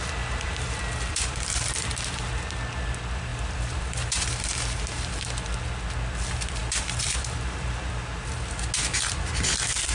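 Small plastic zip-top bags of diamond-painting drills crinkling as they are handled: a few sharp crackles a couple of seconds apart, then a denser flurry of crinkling near the end, over a steady low hum.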